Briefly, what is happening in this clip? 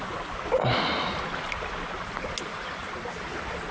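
Small creek water running steadily.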